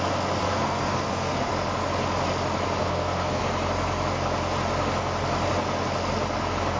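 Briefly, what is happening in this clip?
Beagle Pup light aircraft landing, heard from the cockpit.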